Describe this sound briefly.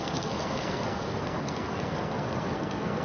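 Outdoor city street ambience.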